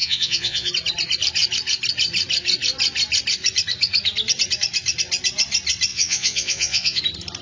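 Caged lovebird singing a long, rapid, evenly pulsed chattering trill, the stuttering style keepers call 'konslet'. It breaks off about six and a half seconds in.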